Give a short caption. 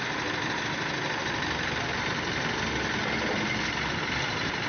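Diesel engines of hydra cranes running steadily during a heavy lift.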